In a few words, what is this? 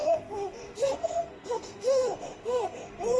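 baby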